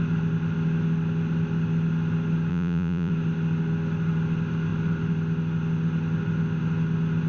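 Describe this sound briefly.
Cessna 172's piston engine and propeller running at a steady, unchanging pitch in flight, heard from inside the cabin.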